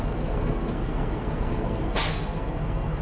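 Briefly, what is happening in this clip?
Semi truck's diesel engine running steadily at low speed during a slow reversing manoeuvre, heard from inside the cab.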